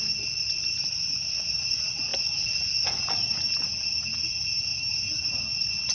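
Steady, high-pitched chorus of insects droning without a break, with a few faint clicks and one sharper click near the end.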